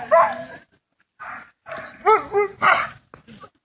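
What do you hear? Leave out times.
Huskies barking and yelping.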